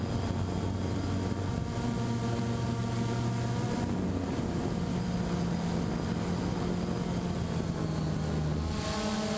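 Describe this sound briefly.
DJI Phantom quadcopter's electric motors and propellers whining, heard from the camera on board.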